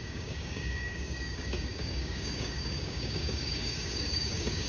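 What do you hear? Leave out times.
Freight train boxcars rolling past close by: a steady low rumble of steel wheels on the rails, with high-pitched wheel squeals and sharp clicks coming and going above it.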